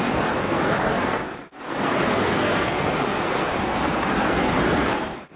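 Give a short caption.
Sea waves breaking and washing on the shore, a steady rushing surf with wind on the microphone.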